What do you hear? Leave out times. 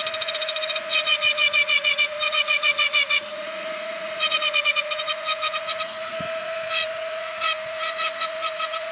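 Handheld electric rotary engraving tool with a small ball-tipped bit running with a steady whine as it cuts lines into a stone slab. The bit scrapes and chatters against the stone in quick repeated strokes, and the pitch dips slightly when it bears in.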